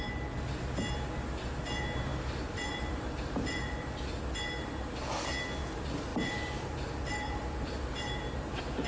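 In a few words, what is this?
diesel locomotive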